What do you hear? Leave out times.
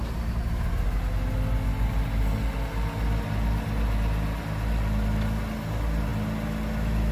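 Heavy diesel engine of earthmoving machinery running steadily at a low pitch.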